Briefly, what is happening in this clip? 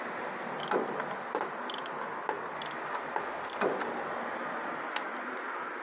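Socket wrench working a drain plug under a vehicle: irregular sharp metallic clicks and clinks over a steady hiss.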